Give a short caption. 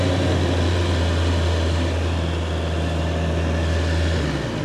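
A Honda CBR650R's inline-four engine running, heard from the bike.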